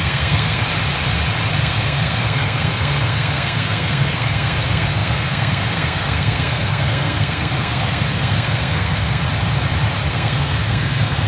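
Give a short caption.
A steady low rumble in the kitchen while a large pot of rice and meat broth heats toward the boil on the hob.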